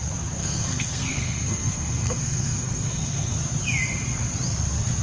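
Insects buzzing in one steady high-pitched drone, with a low rumble underneath. Two short falling chirps cut through, about a second in and again about three and a half seconds in.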